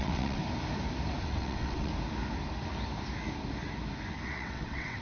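Goods train's wagons rumbling along the track, the sound slowly fading as the tail of the train draws away, with a few short high chirps near the end.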